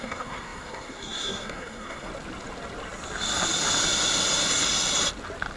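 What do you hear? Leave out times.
A scuba diver's regulator breathing cycle heard underwater: hissing inhalations alternating with bubbling rushes of exhaled air, with quieter pauses between breaths.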